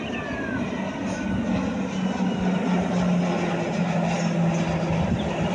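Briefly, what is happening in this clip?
Propeller engines of Grob G 120TP turboprop trainers droning as several aircraft pass overhead in formation, the sound swelling and sliding in pitch as they go by.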